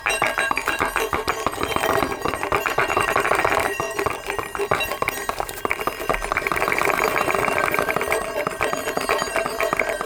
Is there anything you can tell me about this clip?
Sound effects > Objects / House appliances
A chinese health balls box shaking and chiming.